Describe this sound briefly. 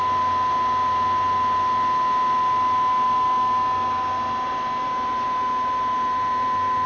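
Star SV-32 Swiss-type CNC lathe running, a steady machine whine over a low hum.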